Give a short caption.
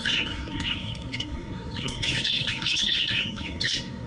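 Pet budgerigars chirping, chattering and squawking in quick, scattered calls.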